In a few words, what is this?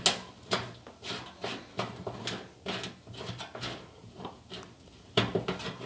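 fuse holder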